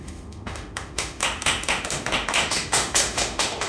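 Small audience applauding: scattered hand claps start about half a second in and grow denser and louder.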